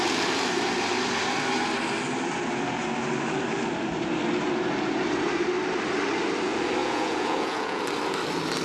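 A field of Limited Late Model stock cars running on an asphalt oval, their V8 engines loud and steady with no break.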